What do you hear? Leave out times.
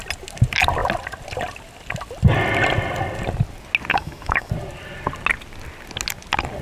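Underwater sound picked up by a submerged action camera: muffled water movement with many scattered sharp clicks and crackles.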